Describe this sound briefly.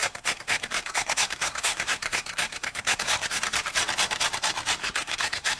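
A crisp butter cookie rasped back and forth on a flat stainless steel hand grater, being ground into crumbs.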